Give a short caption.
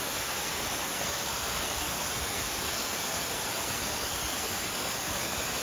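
Waterfall cascade, water sheeting and foaming down a sloping rock slab, a steady, unbroken rush of water.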